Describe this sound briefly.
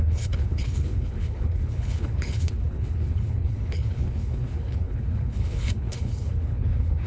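Baseball trading cards being slid one by one through the hands, giving light scraping flicks at irregular moments over a steady low hum.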